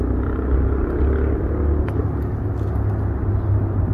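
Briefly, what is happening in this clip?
Steady low outdoor rumble.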